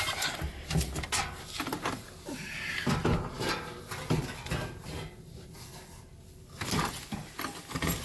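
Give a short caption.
Irregular knocks, clunks and scraping as the metal housing of a belt-driven whole house fan is handled and shifted into place over its ceiling opening, with rustling in between.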